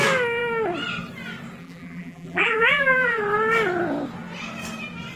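A kitten giving two long, drawn-out meows about three seconds apart, each starting high and sliding down in pitch.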